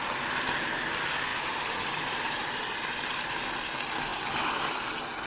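Water poured into a pan of hot melted sugar syrup, hissing and bubbling hard as it hits the caramel. The hiss eases off near the end.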